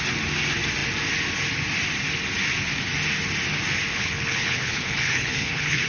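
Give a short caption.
Fried-snack processing line running: steady machine noise from its motors and blower, with a faint steady tone underneath.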